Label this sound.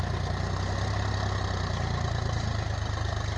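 tractor engine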